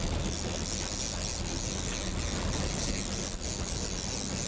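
Sportfishing boat underway at trolling speed: a steady engine drone under the rushing wash of its wake and wind on the microphone.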